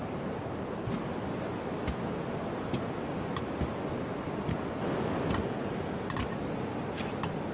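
Cooking on a wood-fire hearth: a steady hiss with irregular sharp crackles and clicks, a dozen or so, two close together a little past six seconds in.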